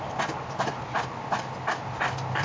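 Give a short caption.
Kitchen knife chopping a log of dumpling dough into pieces on a wooden cutting board.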